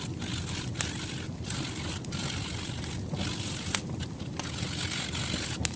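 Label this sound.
grater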